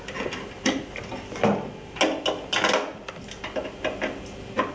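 Quarter-inch jack plugs being pushed into the back of a MIDI foot controller and the cables handled: a string of separate sharp clicks and knocks.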